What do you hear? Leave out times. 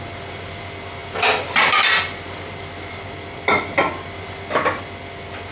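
Kitchen handling noises: a string of clicks and knocks as things are picked up and set down on the counter.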